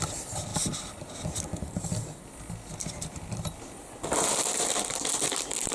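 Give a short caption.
Light handling rustles.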